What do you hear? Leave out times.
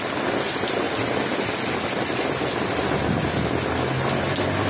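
Steady rain falling on roofs and a wet street, an even hiss that holds at one level throughout.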